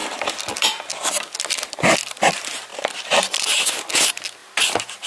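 Camera handling noise: irregular crinkling, scraping rustles close to the microphone as the camera is gripped and moved.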